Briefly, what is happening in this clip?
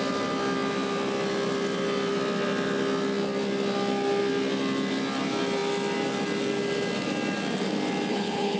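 Woodmaster 725 planer with a helical cutterhead running steadily.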